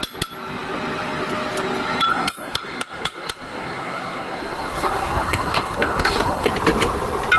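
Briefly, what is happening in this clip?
Metal hammer tapping a large steel flange to seat it true in a lathe chuck: a string of sharp separate knocks.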